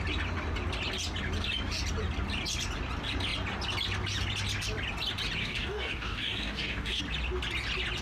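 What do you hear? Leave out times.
Birds chirping and squawking, with a few sharp clicks.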